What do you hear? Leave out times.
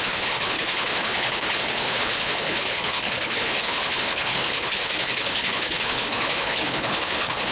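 Rotary monoblock filling and capping machine running, its turret carrying plastic oil bottles past the heads. The result is a loud, steady mechanical clatter with a rapid, even ticking.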